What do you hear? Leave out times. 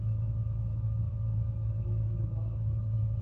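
Gas fireplace burning.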